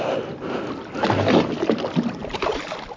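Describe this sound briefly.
Water splashing and sloshing beside a small inflatable boat as a hooked mahi mahi is brought alongside and lifted at the surface.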